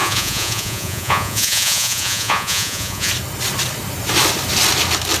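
Thin, dry gersan flatbread being broken by hand and dropped into a pot, crackling and rustling in irregular bursts over a steady low hum.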